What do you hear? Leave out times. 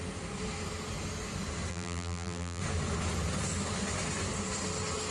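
Freight train of autorack cars rolling past with a steady rumble of wheels on rail.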